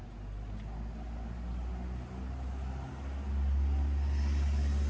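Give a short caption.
A motor vehicle passing close by on the street.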